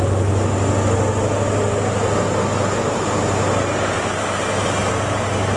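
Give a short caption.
A container freight train runs past with rail and wagon noise.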